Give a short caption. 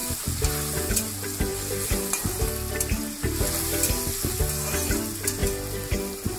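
Onions and potato sticks sizzling as they fry in oil in a kadai, with a metal spatula stirring them and clicking against the pan.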